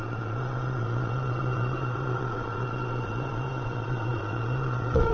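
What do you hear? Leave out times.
Tormach CNC mill's Y-axis drive motor moving the table: a steady hum with a high whine.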